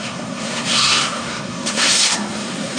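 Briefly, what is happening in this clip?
Snow being scraped and cleared off a deck with a hand tool.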